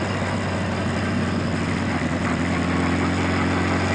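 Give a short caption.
Motorcycle engine running through tight, leaned-over gymkhana turns.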